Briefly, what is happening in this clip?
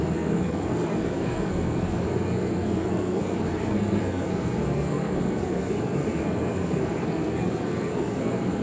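A steady, unbroken mechanical drone with no change in level, the constant running noise of a machine in the workshop.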